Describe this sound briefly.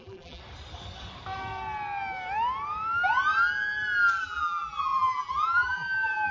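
Several fire engine sirens wailing at once, out of step.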